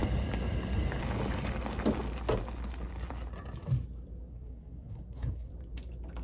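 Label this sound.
water tap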